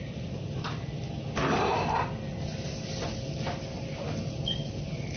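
Tabletop cooking and serving sounds around an electric grill-and-hotpot pan: a few light clicks of tongs, lid and dishes over a steady low background, with a short hiss about one and a half seconds in.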